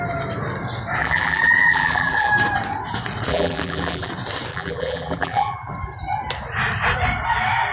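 A rooster crowing: one long drawn-out crow between about a half and two and a half seconds in, falling slightly at the end, with fainter calls near the end.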